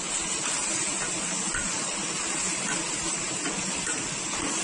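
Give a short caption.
Ridge gourd, shallots and tomato sautéing in oil in a stainless steel kadai, a steady sizzle.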